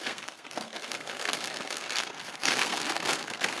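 Packaging crinkling and rustling as a parcel is handled and unwrapped by hand, getting louder and busier about two and a half seconds in.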